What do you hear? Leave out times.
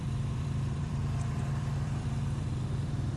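Honda 520 ATV's single-cylinder engine running steadily.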